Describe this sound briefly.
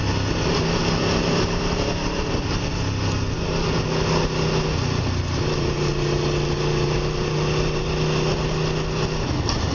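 Aprilia Tuono V4 1100 RR's 65-degree V4 engine through its stock exhaust, heard from the rider's seat while cruising at part throttle. The engine note holds steady for stretches and rises and falls in pitch a few times as the throttle changes.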